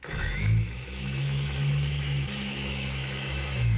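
Handheld electric car polisher switching on and spinning up, then running steadily as its foam pad buffs compound on a car's door panel.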